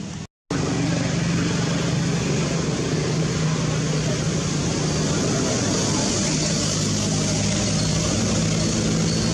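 A steady, loud motor drone with a low hum. It drops out to silence for a moment just under half a second in, then resumes slightly louder.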